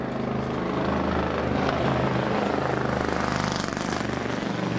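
Race car engine noise from the circuit, a steady low drone that swells about half a second in and stays loud through the middle before easing a little.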